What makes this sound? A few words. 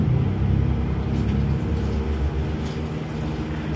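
stove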